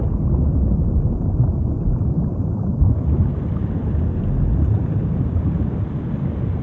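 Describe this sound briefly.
A low, steady rumbling underwater ambience.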